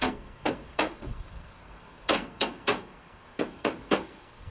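Sharp knocks and clicks of the grille being worked into place on a 1976 Chevy Blazer's front end, in three quick groups of three.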